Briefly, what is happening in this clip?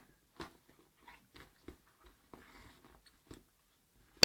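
A pet chewing and biting on a toy.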